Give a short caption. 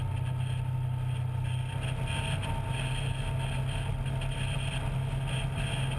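A small boat's motor running steadily under way, heard from the bow along with a rush of water and wind.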